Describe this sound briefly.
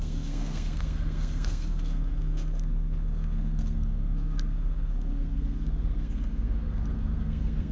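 Harbour passenger ferry's engines running steadily: a loud low rumble with a constant hum, heard from the open upper deck.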